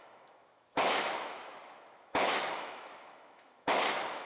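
Three rifle shots about a second and a half apart, each trailing off in a long echo.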